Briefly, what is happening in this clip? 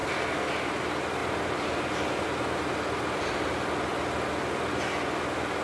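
Richpeace 20-head flat embroidery machine running steadily at 1200 RPM, all heads stitching at once.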